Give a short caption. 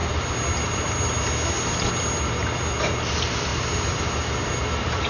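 Steady noise of a commercial kitchen's gas burners heating black earthenware pots, with scattered short clinks and knocks of the pots and metal utensils.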